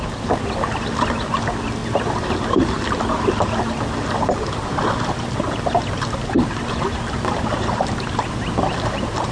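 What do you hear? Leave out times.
Small scattered clicks and knocks of a rod and reel being worked from a bass boat's deck, over a faint steady hum.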